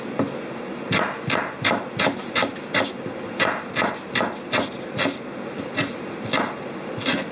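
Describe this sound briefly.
Knife chopping on a cutting board.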